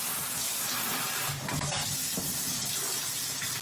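Kitchen faucet running into the sink as soap is rinsed out of a pot, with a couple of sharp knocks of the pot against the sink about one and a half to two and a half seconds in.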